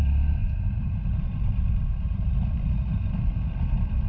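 Vehicle driving on a dirt road: a loud, steady low rumble of engine and tyres on the unpaved surface, with a deeper hum that drops away about half a second in.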